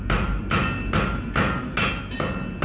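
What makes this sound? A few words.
anvil hammering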